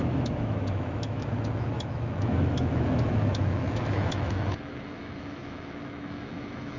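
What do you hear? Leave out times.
Garbage truck's diesel engine running under way, heard from inside the cab.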